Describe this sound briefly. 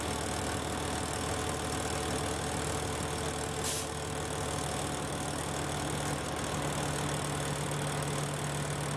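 Dump truck engine running steadily to power the hydraulic hoist as the dump bed is raised.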